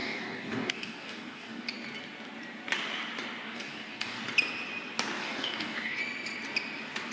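Badminton rally: sharp cracks of rackets striking the shuttlecock, roughly once a second, with short high squeaks of players' shoes on the court mat. Near the end, crowd noise swells.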